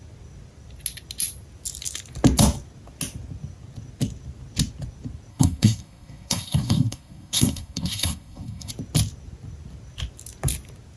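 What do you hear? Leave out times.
Sharp metal clicks and clacks of a PillBug fidget toy being handled, with its loose balls clicking into their pockets and the shell segments clicking shut.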